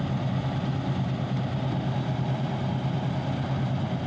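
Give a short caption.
Claas Lexion 670 combine harvester running under load while cutting barley: a steady, heavy engine and machinery drone that grows gradually louder as the machine comes closer.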